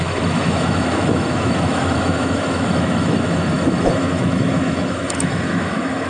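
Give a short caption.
Rice combine harvester running steadily at work, its engine and threshing noise heard from a little way off.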